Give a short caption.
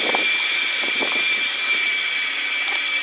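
Stick-welding setup: a steady high-pitched whine.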